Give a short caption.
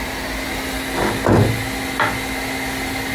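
Triquetra aluminium touch-probe block being handled on the CNC router bed.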